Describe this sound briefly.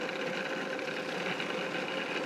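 Electric food processor running steadily, chopping herbs, anchovies, capers and garlic into salsa verde while olive oil is drizzled in through the feed tube.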